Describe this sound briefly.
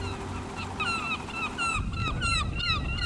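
A flock of seabirds calling, many short, clipped calls overlapping one another.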